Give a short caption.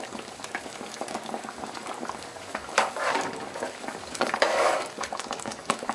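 Curry gravy boiling in a nonstick frying pan as fried fish fillets are lowered into it, a steady bubbling with occasional light clicks of the utensil against the pan.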